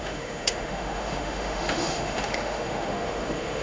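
Steady soundtrack hiss with a few faint, irregular clicks of cutlery against china plates.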